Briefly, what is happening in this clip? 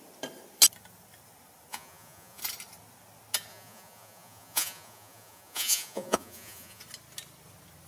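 Scattered metallic clicks and clinks of pliers working the thin stamped-steel body of an old toy plane, prying and bending its tabs to take it apart.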